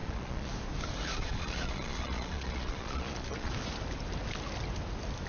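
Steady low rumble of wind and handling noise on a body-worn camera's microphone, with a few faint clicks and rustles as the angler handles the spinning reel.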